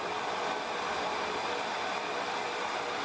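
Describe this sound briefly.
Miele S8 UniQ canister vacuum cleaner running.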